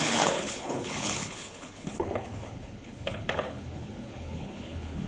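A plastic chopping board being handled and set against the wall on a stone counter: rustling at first, then a few light knocks and clicks.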